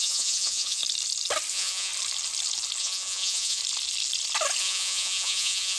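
Whole boiled eggs sizzling as they shallow-fry in hot oil in an aluminium wok: a loud, steady hiss, broken by a couple of sharp clicks about one and four seconds in as more eggs go into the pan.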